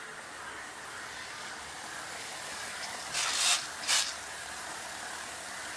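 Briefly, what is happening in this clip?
Steady hiss of a gas stove burner and near-boiling water under a steel pot.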